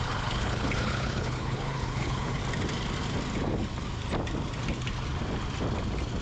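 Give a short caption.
Motorcycle engine running at low speed on a rough gravel road, with the tyres crunching over loose stones and scattered small knocks from the rocks.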